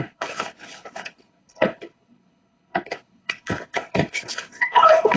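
Hands handling a cardboard toy box: scattered taps, knocks and scraping clicks as it is turned and its top is worked at. About four and a half seconds in comes a louder cluster of knocks with a brief pitched ringing.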